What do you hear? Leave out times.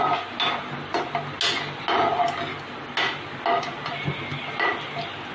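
Slotted metal spatula knocking against a nonstick frying pan while stirring cashews roasting in ghee.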